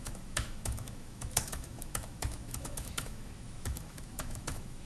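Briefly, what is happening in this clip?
Typing on a computer keyboard: a steady run of key clicks, with a few louder strokes standing out now and then, over a faint low hum.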